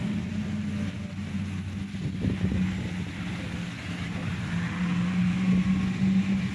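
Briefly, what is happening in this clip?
A vehicle engine running steadily in street traffic, with the hiss of rain over it.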